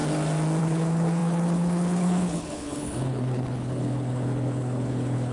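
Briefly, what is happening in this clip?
Car engine accelerating through the gears.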